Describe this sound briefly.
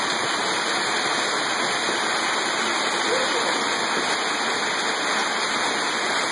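Hailstorm: hail and rain pelting down hard, a dense steady hiss that does not let up.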